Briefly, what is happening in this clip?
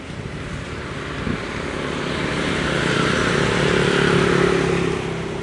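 A motor vehicle passing by.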